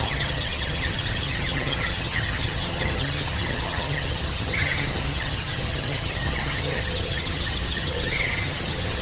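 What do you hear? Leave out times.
Low wind rumble on the microphone.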